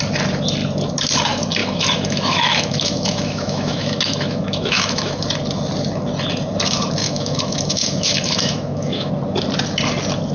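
People biting and chewing crunchy food, with irregular crisp crunches scattered through, a few louder bites standing out.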